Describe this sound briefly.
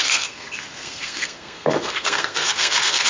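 Hand sanding of a small pine frame, rubbed back and forth against abrasive on a workbench: a dense rasping hiss in long runs of rapid strokes, with short pauses between runs. Shorter, scattered scraping strokes come first.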